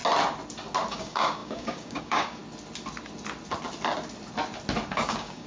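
A small plastic dog bowl clattering against a vinyl floor as a puppy carries it in its mouth and drops it. It makes a run of sharp knocks, the loudest in the first two and a half seconds, then lighter taps.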